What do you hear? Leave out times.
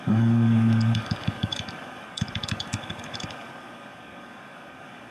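Computer keyboard typing in irregular runs of keystrokes.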